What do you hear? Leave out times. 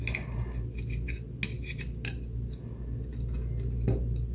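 Hex driver and small metal screws clicking and scraping as an RC car's brushless motor is screwed onto its motor mount.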